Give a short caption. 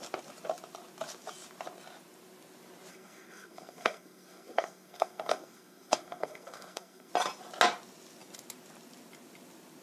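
Kitchen knife cutting through a baked apple pancake and knocking and scraping on a plastic cutting board, with scattered clicks of knife and plate.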